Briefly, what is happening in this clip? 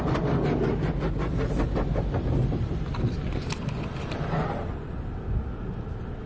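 A car engine running at low idle while the car rolls into an automatic wash bay.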